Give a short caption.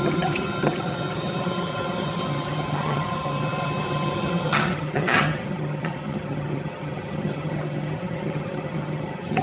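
Scattered metal clicks and knocks from hand tools and a truck starter motor being worked loose and fitted, in two clusters, over a steady hum.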